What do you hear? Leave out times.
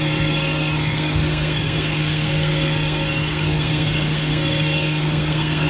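CNC vertical milling machine cutting with an end mill under flood coolant: a steady spindle hum with the hiss of coolant spray and cutting.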